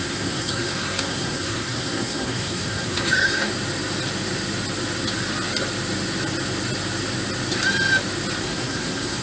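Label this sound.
gear motor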